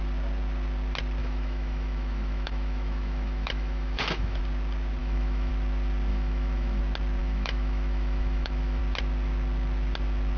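Computer mouse clicking: about a dozen sharp single clicks at uneven intervals, over a steady low electrical hum.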